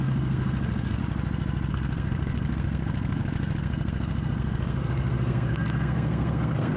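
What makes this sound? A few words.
motorcycle engine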